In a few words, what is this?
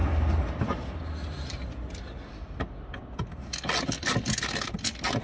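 wheel arch liner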